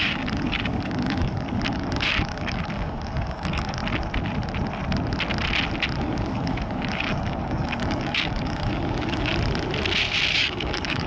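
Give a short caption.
Wind buffeting the microphone of a camera on a moving bicycle, over a steady rumble of tyres on asphalt, with frequent irregular crackles and clicks.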